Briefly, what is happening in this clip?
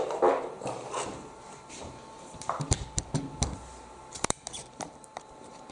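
Handling noises on a desk.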